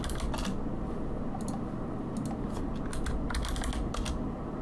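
Keystrokes on a computer keyboard in three quick bursts, numbers being typed into a light's power setting.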